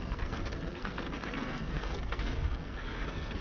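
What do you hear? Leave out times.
Mountain bike descending a dry, loose dirt trail: tyres crunching over dirt and small stones with a steady run of small knocks and rattles from the bike, over a deep rumble of wind on the microphone.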